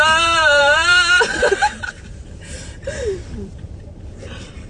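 A voice sings a wavering 'whoa-oh' for about a second and a half, then there are scattered giggles and laughter that die down, over a low car-interior rumble.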